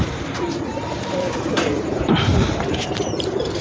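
Domestic pigeons cooing softly and intermittently in the background.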